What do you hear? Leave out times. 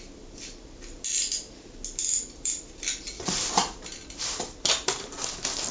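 Hands handling a mailed parcel of CDs: a scattered series of small clicks and knocks, with several short scraping, rustling bursts of packaging.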